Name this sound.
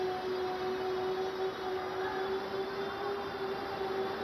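voice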